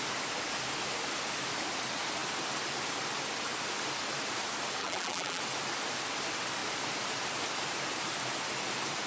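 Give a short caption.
Steady rushing and splashing of a small waterfall pouring over rocks into a stream pool.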